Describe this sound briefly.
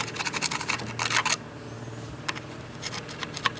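A metal tool scraping and prying old wood and rust out of the eye of an 1800s ball peen hammer head held in a bench vise, in two runs of quick scratches and clicks.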